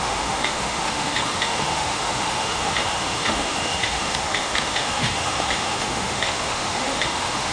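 iPad on-screen keyboard clicking as a password is typed, a short tick for each key press coming at an uneven typing pace, about a dozen in all, over a steady low hiss.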